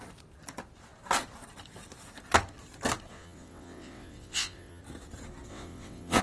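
Corrugated cardboard box being cut with a box cutter and pressed and bent by hand: about five short, sharp cracks and knocks with quiet stretches between.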